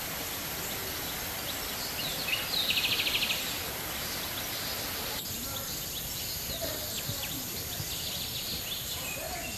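Steady rush of a small creek, with scattered bird chirps. About two seconds in comes a brief rapid rattling call, the loudest sound.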